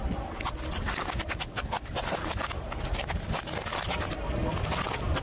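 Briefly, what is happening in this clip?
Car engine running low as a tyre rolls slowly over objects and crushes them.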